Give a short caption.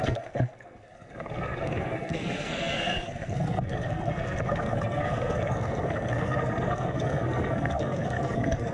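Scuba diver breathing through a regulator underwater.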